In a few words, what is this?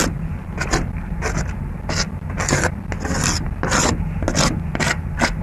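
butter knife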